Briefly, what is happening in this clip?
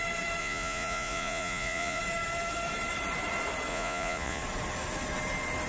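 Steel-strip processing line machinery running with a constant rumbling noise.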